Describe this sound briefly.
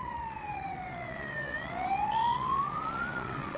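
Motorcade vehicle sirens passing.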